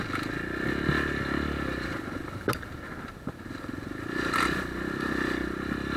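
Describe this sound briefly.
Enduro dirt bike's single-cylinder four-stroke engine pulling through rough off-road ground, its note rising and falling as the throttle opens and closes. Sharp knocks and clatter from the bike come through several times.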